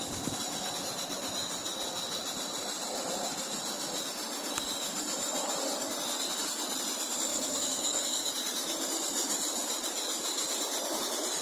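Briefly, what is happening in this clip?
Edenhouse 'Ralph' coal-fired 16mm-scale live steam locomotive running along the track, with a steady hiss of steam.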